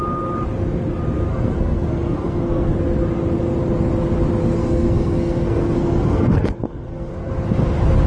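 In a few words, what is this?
jet engine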